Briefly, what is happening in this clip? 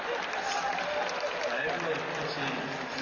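A man's voice speaking, with no other clear sound besides it.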